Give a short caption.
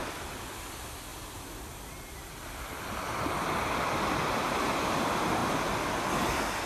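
Sea waves washing in and out over a rockpool.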